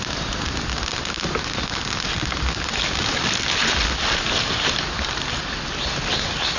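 Open wood fire of burning logs crackling, with many sharp snaps over a steady hiss. A short chirp starts near the end and repeats about three times a second.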